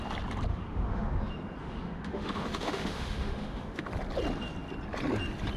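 Water splashing and sloshing as a hooked Australian salmon is played at the surface, with a louder splash about four and a half seconds in.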